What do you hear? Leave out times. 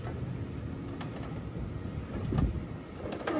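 Diesel engine of a Fuchs material handler running steadily as its grapple lifts a stripped truck frame. Metal clanks and knocks.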